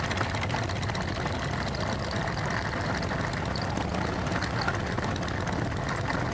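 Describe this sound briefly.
Motorcycle engines running at low speed as bikes ride slowly in a line.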